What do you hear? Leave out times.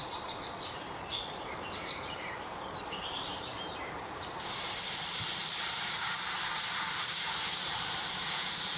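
White-eyes calling.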